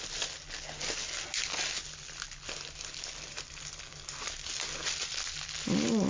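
Bubble wrap crinkling and rustling as it is pulled open by hand, with scattered crackles and one sharp crackle about one and a half seconds in.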